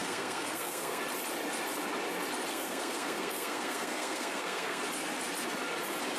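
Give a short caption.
Diesel-hauled passenger train passing close, its coaches' wheels clattering over the rail joints with a faint steady wheel squeal.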